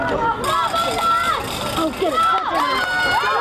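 Several young voices shouting and calling out over one another on a football field as a play runs, their pitch jumping up and down.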